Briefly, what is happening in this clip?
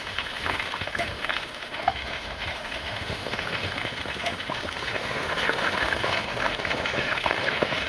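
Besan-battered fish deep-frying in hot oil in a metal kadhai.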